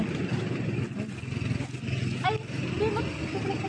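Brief, indistinct voices over a steady background hum of street traffic.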